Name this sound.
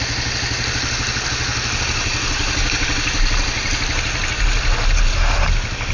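ATV engine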